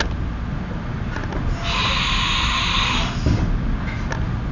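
Haas VF-4 CNC milling machine changing tools: a few sharp clicks and knocks, a hiss of compressed air lasting about a second and a half, and a louder clatter near the end, over the machine's steady hum.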